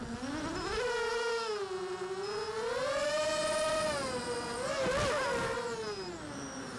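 Brushless motors and propellers of a 6-inch 4S FPV quadcopter whining, the pitch rising and falling as the throttle changes in flight.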